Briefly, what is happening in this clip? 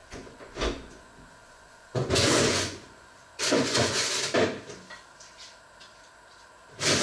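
Kitchen clatter from someone handling things off to the side.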